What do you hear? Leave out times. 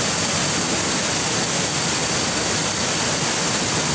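Waterfall: a loud, steady rush of falling water, unchanging throughout.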